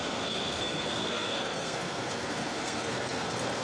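Steady, even outdoor background noise with a faint high whine in the first couple of seconds; it cuts off suddenly just before the end.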